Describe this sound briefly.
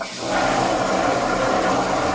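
Toilet flushing.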